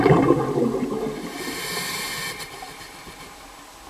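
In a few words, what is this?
water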